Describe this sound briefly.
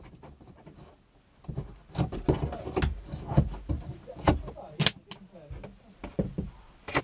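Scattered knocks and clicks.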